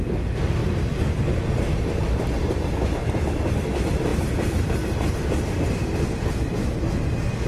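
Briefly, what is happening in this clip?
Mixed freight train of boxcars, covered hoppers and tank cars rolling past: a steady rumble of steel wheels on the rails, with a continuous clickety-clack as the trucks cross rail joints.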